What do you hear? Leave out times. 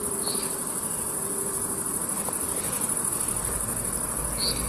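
A chorus of crickets trilling continuously at a high pitch, with short bird chirps now and then.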